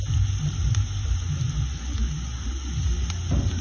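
Chopped onion, garlic and peppers sizzling steadily in hot oil in a stainless-steel frying pan as they sauté, stirred now and then with a silicone spatula.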